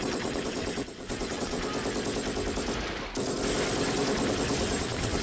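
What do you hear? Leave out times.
Rapid automatic gunfire, a dense continuous rattle of shots.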